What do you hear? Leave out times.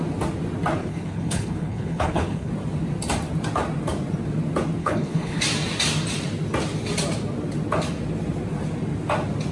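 Butcher shop background.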